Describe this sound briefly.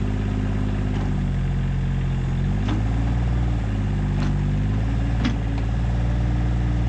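Bobcat X320 mini excavator's diesel engine running steadily.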